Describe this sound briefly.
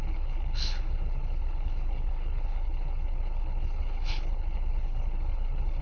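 Steady low rumble of an off-road vehicle's engine running.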